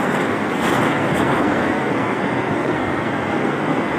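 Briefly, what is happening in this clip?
A steady rushing noise with no pattern or pitch, holding an even level throughout.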